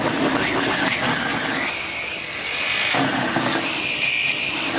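Electric drive and shooter motors of a FIRST robotics competition robot whining as it fires a stream of balls; the whine glides up and down, then holds a steadier high pitch in the second half.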